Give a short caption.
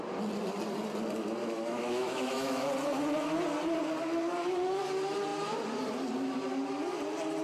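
Race car engines accelerating along the track, several at once, their notes climbing one after another as they pull away.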